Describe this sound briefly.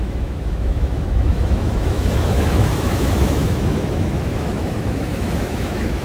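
Heavy sea surf surging and breaking against the concrete tetrapods of a breakwater.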